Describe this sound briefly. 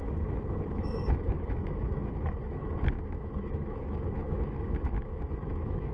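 Wind rushing over the microphone of a bicycle-mounted camera while riding: a steady low rumble, with a few short knocks from the road.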